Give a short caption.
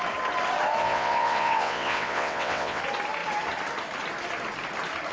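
Concert audience applauding.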